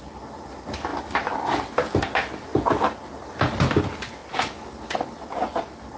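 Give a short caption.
Clicks and knocks from handling an Indesit condenser tumble dryer, including its plastic front door being pulled open.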